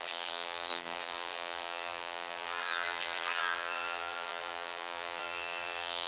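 Small songbirds calling around a seed feeder: short high chirps, thin steady whistles and quick trills of rapid notes, with one sharp knock about a second in.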